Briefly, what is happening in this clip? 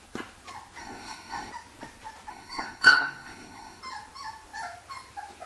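A young puppy whimpering in a string of short, high squeaks.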